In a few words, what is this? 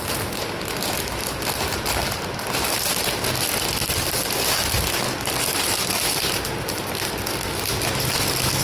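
packaging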